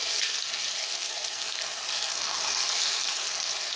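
Soaked, peeled field beans (mochai) deep-frying in smoking-hot oil in a kadai: a loud, steady sizzle with scattered crackles as the water in the freshly added beans boils off into froth.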